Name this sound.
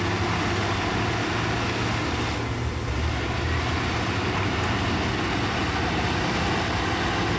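diesel engine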